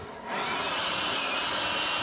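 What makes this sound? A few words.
leaf blower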